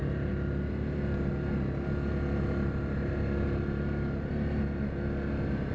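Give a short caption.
Yamaha Grizzly 700 ATV engine running steadily on the trail, its pitch wavering a little with the throttle.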